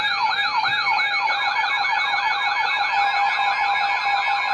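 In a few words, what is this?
weather radio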